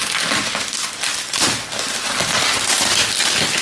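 Packaging crinkling and crackling as it is unwrapped by hand, with irregular rustles and one louder crackle about one and a half seconds in.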